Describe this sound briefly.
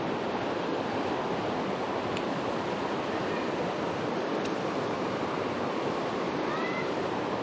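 Shallow, rocky river running fast over rapids: a steady rush of water close to the microphone.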